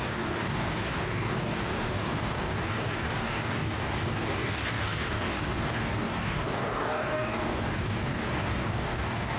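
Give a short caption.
Steady, loud running noise of a microwave conveyor drying machine for fish-feed pellets in operation.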